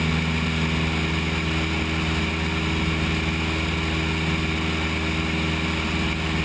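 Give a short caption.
Cessna 172 engine and propeller droning steadily in flight, with rushing air, heard from the wing.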